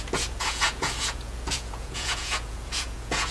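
Marker writing on a blackboard: a run of short scratchy strokes, a few a second, as numerals are written out.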